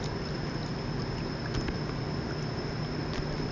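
Steady rush of a river flowing over a rocky bed, with a thin high steady whine above it and a few faint clicks, the loudest a little past one and a half seconds in.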